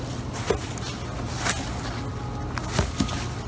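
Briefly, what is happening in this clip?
Thin plastic produce bag crinkling and rustling as it is opened and handled, with about six short sharp crackles spread through, over a low steady hum.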